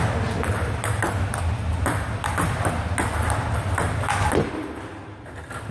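Table tennis balls clicking off bats and the table in a multiball drill: backspin feeds bouncing on the table and being looped back with topspin, two or three clicks a second. A louder knock comes about four and a half seconds in, after which the clicks stop.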